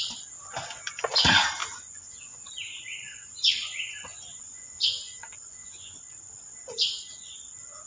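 A bird chirping, short falling calls every second or two, over a steady high-pitched hiss; a single louder knock comes about a second in.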